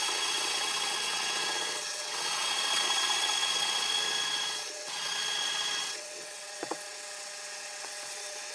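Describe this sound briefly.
Benchtop pillar drill running with a forstner bit boring holes into an oak blank.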